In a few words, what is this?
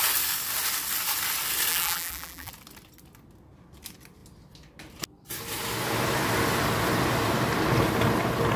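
pouring water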